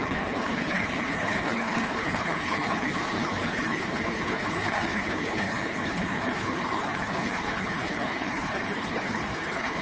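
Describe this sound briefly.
KS-FLL65 blown film extrusion line running: a steady, even machine noise with a few faint held tones.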